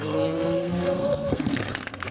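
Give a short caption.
Corvette drift car's V8 held at high revs while sliding sideways and spinning its rear tyres, the pitch wavering as the throttle is worked.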